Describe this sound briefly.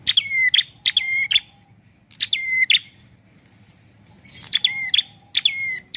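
Caged prenjak singing: quick bursts of two to four sharp chirps that rise and fall in pitch.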